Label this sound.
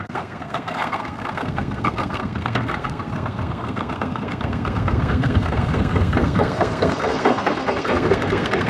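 tractor engine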